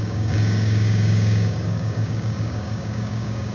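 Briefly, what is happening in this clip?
Live hardcore punk band playing through loud, heavily distorted guitar and bass in a low, droning riff that shifts in blocks.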